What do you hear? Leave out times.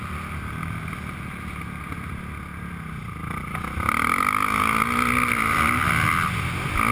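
Motocross dirt bike engine heard from the rider's helmet, revving up and down as the rider works the throttle around the track.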